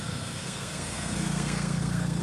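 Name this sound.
vehicle engine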